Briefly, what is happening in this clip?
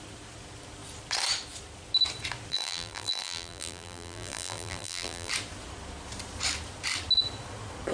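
Hairdressing scissors snipping through wet hair.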